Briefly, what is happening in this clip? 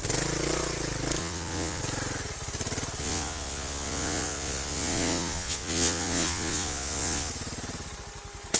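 Trials motorcycle engine working up a steep trail.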